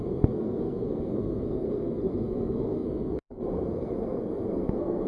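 Steady rush of a waterfall cascading down a narrow rock canyon, with a single sharp click under half a second in. The sound drops out for an instant a little before three and a half seconds in.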